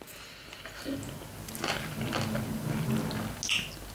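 Soft clicks and handling noise of wooden chopsticks against a plastic sushi tray as a slice of pickled ginger is picked up. A faint low murmur runs through the middle, and the sharpest click comes near the end.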